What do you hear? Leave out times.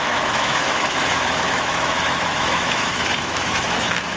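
Mercedes-Benz Actros 4146 dump truck's diesel engine running as the loaded truck pulls away and drives past.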